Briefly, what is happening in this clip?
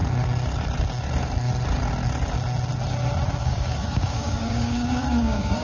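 Stick-shift drag race car engines.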